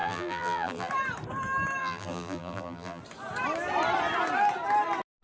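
Several voices shouting and calling out over one another on a soccer field's sideline. The sound drops out abruptly for a moment near the end.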